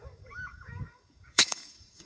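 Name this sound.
air rifle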